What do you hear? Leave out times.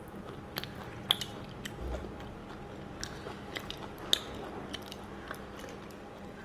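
Close-up eating sounds: crunching and chewing of food, with crisp fried papad among it, and fingers mixing rice on a steel plate.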